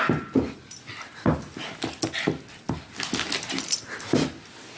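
A small dog, a chug (pug–chihuahua mix), playing wildly, making short, sharp noises at uneven intervals, with the end of a high-pitched yelp right at the start.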